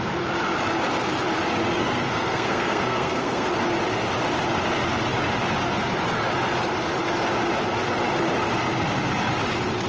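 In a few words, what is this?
freight train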